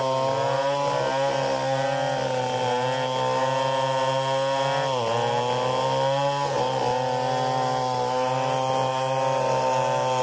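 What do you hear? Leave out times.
Stihl 070 two-stroke chainsaw ripping lengthwise through a log in a freehand milling cut, running steadily under load. Its pitch dips and wavers several times as the bar bogs and recovers in the wood.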